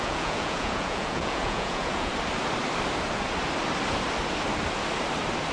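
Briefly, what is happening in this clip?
Fast mountain river running over rocks in white-water rapids: a loud, steady rush of water.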